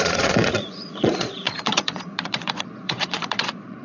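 Laptop keyboard typing: a quick, irregular run of key clicks through the second half, after a short, louder rustling noise at the start.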